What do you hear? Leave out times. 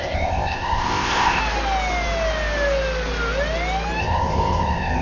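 Police siren wailing.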